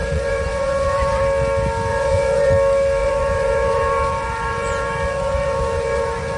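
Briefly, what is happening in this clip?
Sugar mill's siren sounding one long, steady wail of two close pitches, held without rising or falling.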